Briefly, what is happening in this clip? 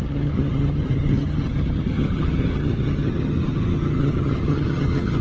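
Sinnis Akuma 125cc motorcycle engine running on the move, its pitch shifting a little up and down with the throttle.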